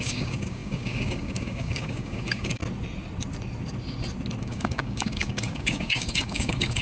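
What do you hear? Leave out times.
A Chihuahua chewing tough pieces of grilled chicken heart.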